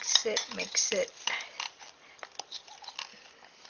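Metal spoon scraping and clinking against a glass bowl, scraping sticky melted butter, cream cheese and cheese out into a bowl of dry biscuit mix: a run of short irregular clicks and scrapes.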